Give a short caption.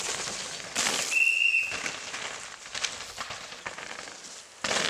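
Downhill mountain bikes passing one after another on a dirt trail: knobby tyres rushing and crackling over dirt and roots as the bikes rattle by, in a series of passes that cut off suddenly several times.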